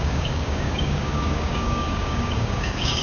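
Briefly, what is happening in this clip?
Outdoor ambience: small birds chirping and whistling now and then over a steady low rumble.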